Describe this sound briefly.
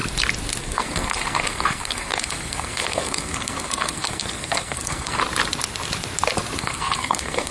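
Campfire crackling: irregular sharp pops and snaps over a low hiss.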